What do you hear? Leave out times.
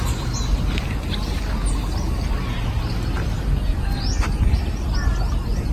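Open-air ambience: a steady low rumble with a few faint bird chirps.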